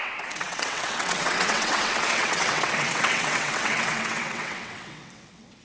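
Audience applauding: the clapping starts abruptly, holds steady for about four seconds, then dies away near the end.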